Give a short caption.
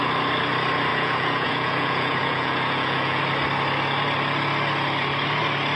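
Vehicle engine running at a steady, even hum.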